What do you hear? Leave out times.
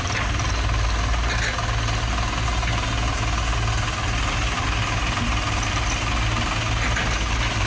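Heavy diesel earthmoving machinery running steadily at low revs, with a few faint sharp knocks scattered through.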